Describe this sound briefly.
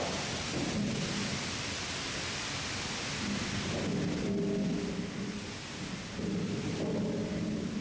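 Steady rushing of water driving a 19th-century water-powered slipway winch, heard close to its intake and machine room.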